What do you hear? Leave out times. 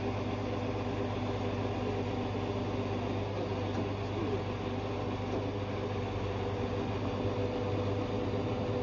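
A crane lorry's engine idling steadily, a continuous low hum that holds the same pitch throughout.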